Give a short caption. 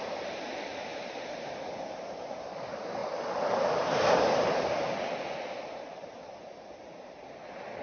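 Small ocean waves breaking and washing up over a sandy beach.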